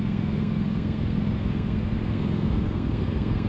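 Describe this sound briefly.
Motorcycle engine running steadily at cruising speed while riding, its pitch nearly constant throughout, under a steady rush of wind and road noise.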